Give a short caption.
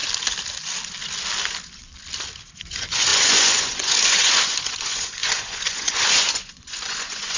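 Dry fallen leaves crackling and rustling as gloved hands push them aside and dig in the leaf litter. The sound comes in several long stretches with short pauses between.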